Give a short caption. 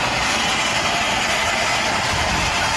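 Durango & Silverton No. 473, a K-28 2-8-2 steam locomotive, letting off a steady hiss of steam while it stands, with a low uneven rumble underneath.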